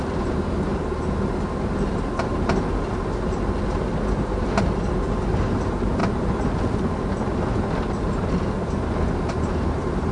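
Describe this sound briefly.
Steady road and engine noise of a moving car, heard from inside the cabin, with a few faint clicks.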